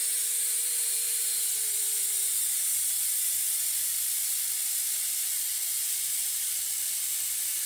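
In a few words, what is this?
chainsaw attachment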